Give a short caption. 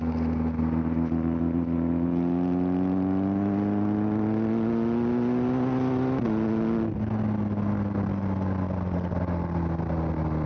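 BMW R1250 GS Adventure's boxer twin engine ridden hard through the gears.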